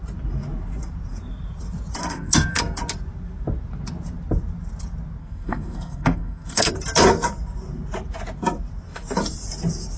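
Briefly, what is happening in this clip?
Scattered clicks and knocks of a new window frame being pressed by hand onto the edge of a Fiat 126 Bis side-window glass and its clips.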